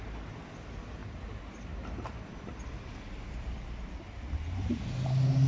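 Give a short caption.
A car accelerating past close by.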